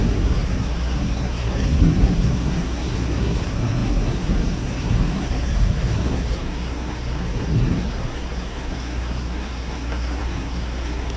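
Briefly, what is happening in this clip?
Thunder rumbling low off and on.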